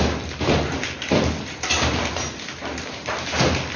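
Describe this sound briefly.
A hailstorm: hailstones pelting down densely onto wet ground and hard surfaces, a continuous clatter of thuds and taps.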